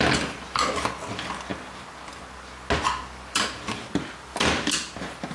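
Flathead screwdriver working the metal cover plate off a BMW E90 door lock actuator: about eight sharp metal clicks and knocks, irregularly spaced, as the plate is levered up slowly.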